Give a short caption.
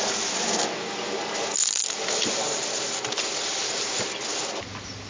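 Aerosol spray-paint can hissing in about four long bursts separated by short breaks.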